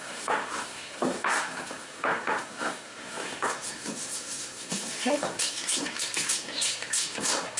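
Hands working damp bath bomb powder in glass mixing bowls: scattered knocks and scrapes against the glass, one sharper knock about a second in, then a quicker run of short rustling ticks from about four and a half seconds in.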